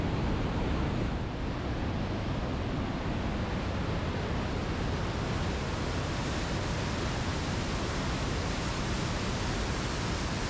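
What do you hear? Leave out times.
Steady, loud rushing of the water of Niagara Falls heard up close, an even noise with no let-up.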